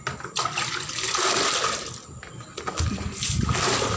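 Water poured from a plastic basin into a plastic bucket of detergent, splashing and churning up suds. The pouring comes in two spells with a short break a little past halfway.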